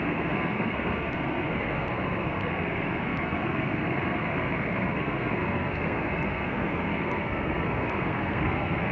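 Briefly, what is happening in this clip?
Aircraft cabin noise in flight.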